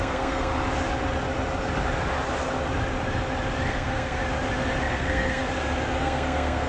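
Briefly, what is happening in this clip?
Honda Monkey's 125 cc single-cylinder four-stroke engine running at a steady cruise, with wind buffeting the microphone.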